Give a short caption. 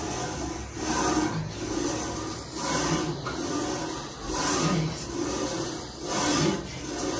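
Heavy, rhythmic breathing in and out from exertion during barbell squats.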